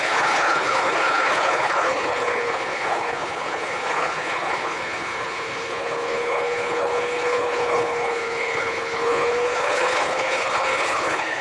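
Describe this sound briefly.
John Deere 1026R compact tractor's three-cylinder diesel and front-mounted 47-inch snowblower running steadily while throwing snow, heard from inside the tractor cab.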